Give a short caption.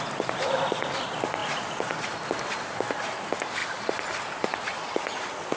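Footsteps on a paved path.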